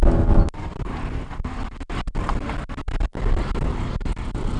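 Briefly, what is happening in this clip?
Several drift cars sliding in a tandem train, their engines revving up and down against one another with tyres squealing.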